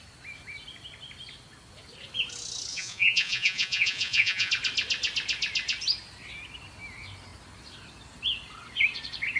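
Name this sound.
sparrow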